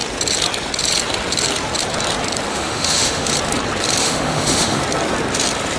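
Outdoor ambience of a gathered crowd, a steady hubbub, with many quick, sharp clicks coming irregularly several times a second.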